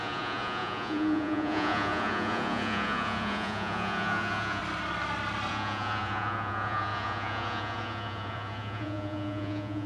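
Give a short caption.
Single-engine propeller light aircraft flying low on approach.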